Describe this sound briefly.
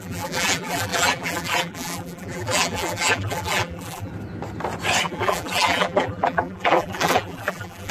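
Marking gauge's cutter drawn again and again along a laminated wooden board, scoring it with short scraping strokes.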